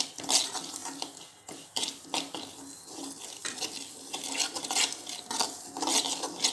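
Perforated steel ladle scraping and clinking against a steel kadai in repeated, irregular strokes while stirring semolina that is dry-roasting in it.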